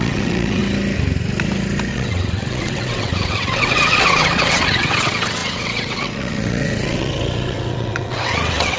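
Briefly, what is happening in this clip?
Toy RC rock crawler's electric drive motor and gearbox whining, swelling and dipping as the throttle comes and goes, while its tyres grind and scrabble over loose broken brick and concrete rubble with scattered clicks of knocked stones.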